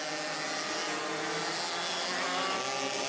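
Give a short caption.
Several minimoto racing minibikes' small engines buzzing around the track, overlapping, their pitches rising and falling as the riders accelerate out of corners and ease off into them.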